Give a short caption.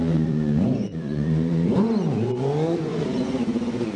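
Sportbike engine revved up and let fall again and again, its pitch rising and dropping in long swoops as the bike is ridden through stunts.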